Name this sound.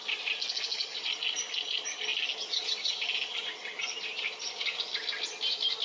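wildlife chorus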